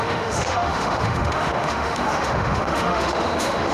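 Footsteps on brick paving at a walking pace, with faint, indistinct voices in the background.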